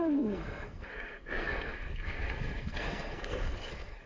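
Water splashing and sloshing as a hooked fish is drawn into a landing net in shallow water. Irregular short splashes are heard over a steady wash of noise.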